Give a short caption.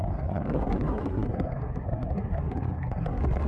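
Heavy wind buffeting on the microphone of a flexwing microlight trike in cruise flight, loud enough to hit the top of the scale, over the steady drone of its Rotax 912S engine and pusher propeller.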